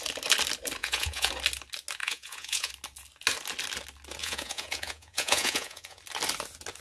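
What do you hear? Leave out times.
Clear plastic wrap crinkling and tearing as it is peeled off a fountain pen box.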